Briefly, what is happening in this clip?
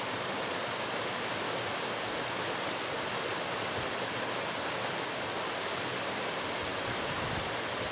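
Mountain creek water rushing and splashing steadily over boulders in a small cascade.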